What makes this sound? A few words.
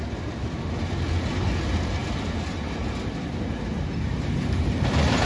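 roller coaster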